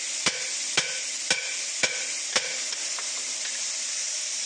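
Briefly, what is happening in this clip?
Hammer striking metal at the propeller shaft's universal (star) joint.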